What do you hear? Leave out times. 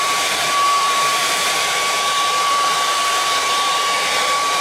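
Hand-held hair dryer running with a steady high whine and rush of air.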